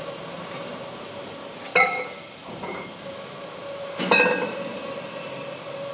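Steel slitter knives and spacer rings being handled on a slitting machine's arbor shaft: two sharp metal-on-metal clinks that ring on briefly, about two seconds apart, over a steady machine hum.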